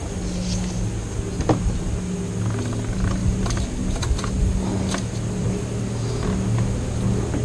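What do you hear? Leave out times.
A steady low hum like a small motor, with scattered light clicks and knocks over it.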